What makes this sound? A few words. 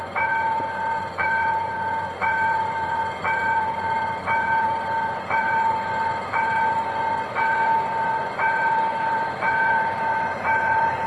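crossing bell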